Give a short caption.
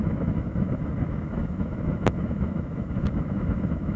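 Steady low rumble of wind buffeting the microphone, with a handful of short faint clicks scattered through it.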